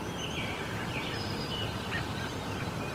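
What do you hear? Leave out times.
Wild birds calling and singing: a dense mix of short high chirps and trills.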